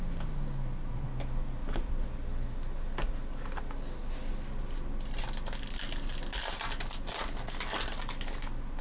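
The foil wrapper of a Bowman Chrome trading-card pack being torn open and crinkled by hand, starting a little past halfway. A few faint ticks come before it.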